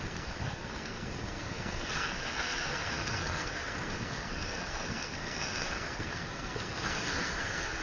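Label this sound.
waves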